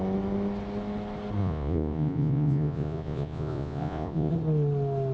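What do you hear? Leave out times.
2023 Volkswagen Golf GTI's 2.0-litre turbocharged four-cylinder engine pulling hard.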